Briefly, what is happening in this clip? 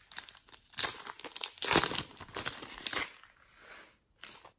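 Irregular bursts of crinkling and crackling from plastic containers being handled while glitter is shaken onto slime and cups of foamy slime are squeezed.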